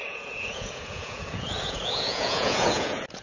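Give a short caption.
The brushless electric motor of an FTX Outlaw RC buggy whines, its pitch rising and falling with the throttle, over a steady rushing noise from the tyres and the run across loose gravel.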